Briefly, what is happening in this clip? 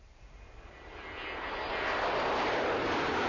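Farm tractor's diesel engine working under load as it pulls a trailer up a dirt ramp. It dips briefly.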